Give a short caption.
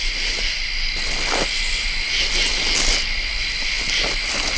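Steady chorus of crickets.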